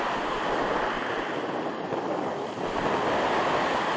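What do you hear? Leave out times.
Small sea waves breaking and washing up a pebble beach.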